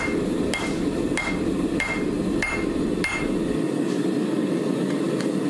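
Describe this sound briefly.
Hand hammer striking a glowing steel billet on an anvil while it is forge-welded.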